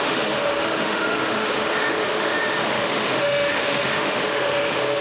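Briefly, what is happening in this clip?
Steady industrial machinery drone of a hydraulic forging press at work.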